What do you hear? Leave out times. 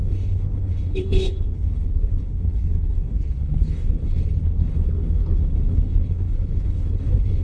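Motor vehicle engine running with heavy, steady low road rumble.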